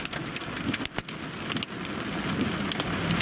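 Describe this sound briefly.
Heavy rain pelting the windshield and roof of a moving car, heard from inside the cabin as a dense patter of ticking drops over the tyre and road rumble.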